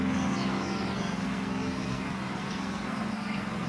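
Soft relaxation soundscape: a steady low drone under repeated short bird chirps, as the ring of a bell or singing bowl dies away.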